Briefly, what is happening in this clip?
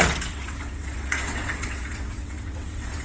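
Irregular clatter, clicks and short rustles of small objects being handled, over a steady low hum.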